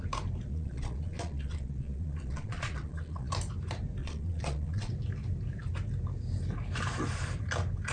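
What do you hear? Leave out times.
Raccoons crunching and chewing dry pellet food from a plastic dish, a steady run of small irregular crunches and clicks, over a steady low hum.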